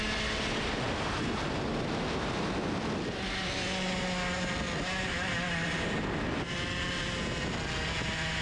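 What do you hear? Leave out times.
Old IAME two-stroke kart engine at racing speed, heard from the kart.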